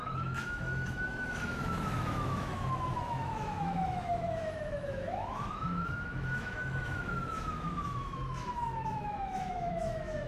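Emergency vehicle siren on a slow wail: each cycle rises quickly in pitch, then falls slowly over about four seconds. Two full cycles sound, and a third rise begins near the end.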